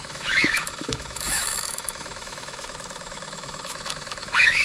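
Fishing gear being handled while a hooked fish is brought to a landing net beside a boat: a few small clicks and knocks, with two short squeaky sounds, one about half a second in and one near the end.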